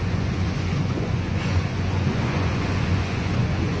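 Steady rushing wind and road noise heard from inside a moving vehicle with its window open, over a low rumble.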